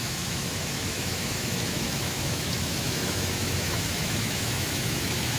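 Park fountain jetting up and falling back into a pond: a steady splashing hiss that grows slightly louder.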